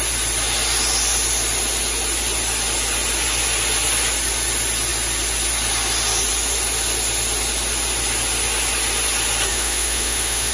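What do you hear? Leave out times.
Belt grinder running while a 52100 steel knife blade is ground on the slack belt to thin it to a convex grind.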